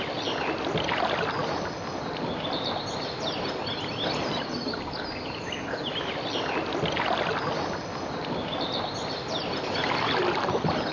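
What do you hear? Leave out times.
Wooden canoe paddle dipping and pulling through calm river water in slow, irregular strokes, with birds calling.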